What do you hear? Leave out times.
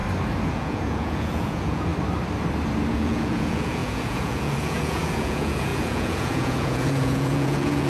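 Road traffic on a street.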